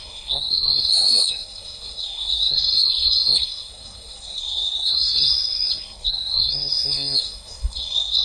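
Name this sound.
bald eagle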